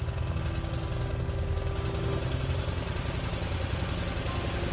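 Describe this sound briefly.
Small petrol engine of a hot-air balloon inflator fan running steadily, with a rapid low pulsing.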